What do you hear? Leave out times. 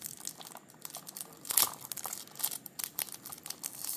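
Clear plastic film wrapper being picked at, torn and peeled off a small cardboard toy box: irregular crinkling and crackling with occasional sharper snaps.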